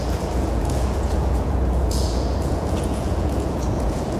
Drips inside bunker, Sm?rde, Latvia - Drips inside bunker, Tukums soviet air base
Drips inside bunker of the Tukums former soviet air base
10 March 2012